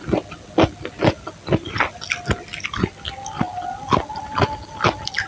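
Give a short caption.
Close-miked chewing of a mouthful of rice with sambal goreng pete eaten by hand.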